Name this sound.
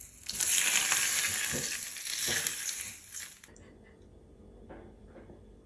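hot oil sizzle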